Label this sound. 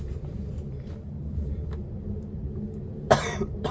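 cough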